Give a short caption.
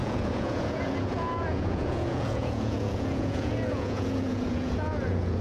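Several 602 crate dirt late model V8 engines running around a dirt oval, their pitch rising and falling as cars pass and swell under throttle on and off the corners.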